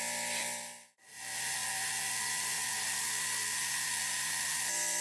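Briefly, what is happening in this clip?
Paint sprayer running.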